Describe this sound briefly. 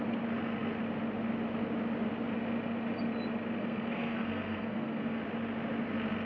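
Komatsu WB140-2N backhoe loader's diesel engine running steadily while the backhoe boom and stick are worked hydraulically.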